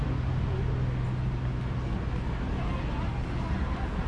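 Busy city street ambience: a steady low engine hum from nearby traffic, fading near the end, under indistinct voices of passers-by.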